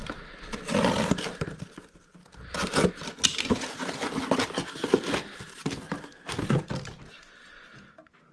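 A cardboard box being cut and torn open and unpacked: a run of sharp ripping and scraping sounds of cardboard and packing that die down near the end.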